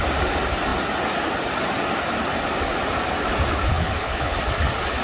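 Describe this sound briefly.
Steady rush of a mountain stream.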